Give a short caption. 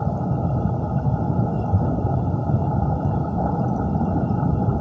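Steady, muffled rush of water picked up by a camera submerged underwater, with no separate events.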